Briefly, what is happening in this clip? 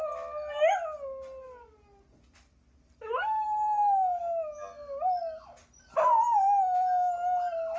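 A one-year-old mixed-breed dog howling, about seven long howls in a row.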